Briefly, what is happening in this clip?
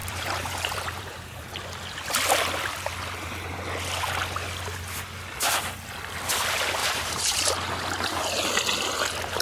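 Shallow sea water washing and lapping over a pebble shore at the water's edge, swelling in irregular surges.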